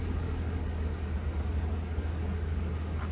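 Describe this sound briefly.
A vehicle engine running steadily.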